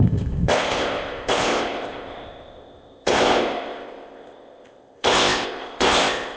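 Five gunshots, the first three from a handgun. Each sharp crack is followed by a long echo that dies away over a second or two. The shots come at uneven intervals, and the last two are close together near the end.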